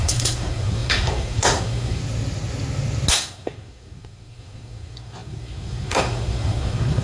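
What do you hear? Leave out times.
Metal hand tools, hex keys and a socket extension, clinking and clacking against bolts and the motorcycle frame in irregular sharp clicks.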